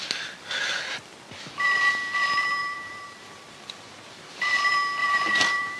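Telephone ringing twice, each ring a steady two-pitch tone lasting about a second and a half, with a pause between them. A short knock sounds at the very start.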